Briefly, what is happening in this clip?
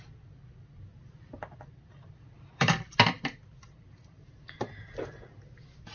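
Paper and tape being handled on a cutting mat: scattered short rustles, taps and clicks as strips of tape are pressed down around a card's window.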